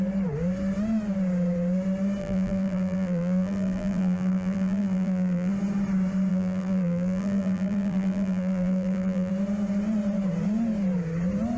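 FPV racing quadcopter's brushless motors and propellers whining steadily at close range, the pitch dipping and rising again several times as the throttle changes.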